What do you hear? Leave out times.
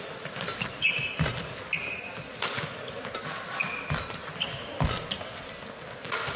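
Badminton rally.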